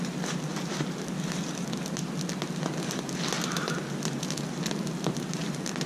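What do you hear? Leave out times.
Newly lit campfire of dry twigs and sticks catching and crackling, with irregular sharp pops over a faint steady hiss.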